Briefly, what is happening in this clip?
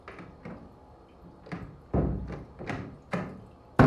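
Round metal doorknob being turned and worked on an old wooden door.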